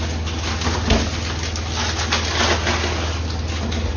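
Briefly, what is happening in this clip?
Spaghetti with prawns sizzling and bubbling in a stainless steel frying pan after a splash of water, a dense steady crackle that eases off briefly a couple of times. A steady low hum runs underneath.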